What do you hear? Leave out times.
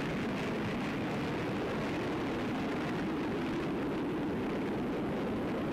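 Jet engines of a twin-engine carrier fighter at full thrust during its takeoff run off the deck's ski-jump: a loud, steady noise.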